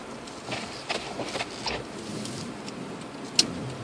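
Car cabin sound while driving slowly over a snow-covered street: a low, steady running noise, with a few sharp clicks scattered through it.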